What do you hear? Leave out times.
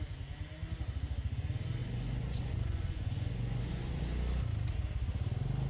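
Small motorcycle engine running and being revved.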